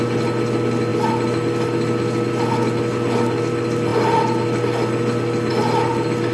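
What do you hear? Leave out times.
Atlas 618 bench lathe running steadily with a steady hum from its motor and drive, while a hand-swung ball-turning tool cuts the spinning bar.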